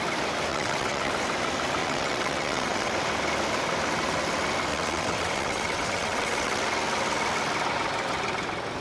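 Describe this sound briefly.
Engine running steadily, like a tractor idling.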